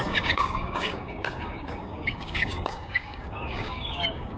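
Pickleball rally at the net: paddles hitting a hard plastic ball, several sharp pops about a second apart.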